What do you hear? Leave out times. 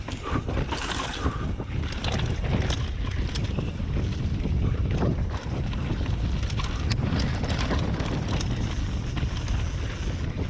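Mountain bike riding fast down a dry dirt singletrack: wind buffeting the action camera's microphone as a steady low rumble, with tyres crunching over dirt and rock and the bike rattling in scattered clicks.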